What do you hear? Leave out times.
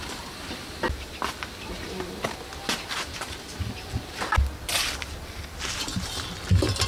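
Voices talking.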